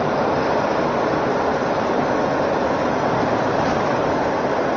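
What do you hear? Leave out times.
Steady engine and road noise inside the cab of a Hino Profia truck cruising on the expressway.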